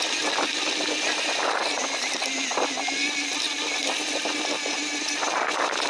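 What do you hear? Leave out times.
Bicycle riding along a woodland trail: a steady rolling hum of the tyres.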